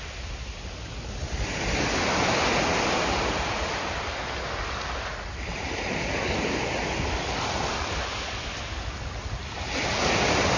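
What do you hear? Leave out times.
Small sea waves breaking and washing up and back over a pebble beach.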